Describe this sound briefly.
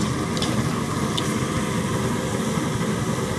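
Slotted metal spoon scraping and clinking against an aluminium pot as spiced dove meat is stirred.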